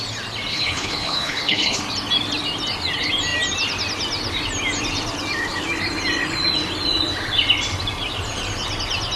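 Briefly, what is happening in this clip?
Small birds chirping and twittering throughout over a steady low hum.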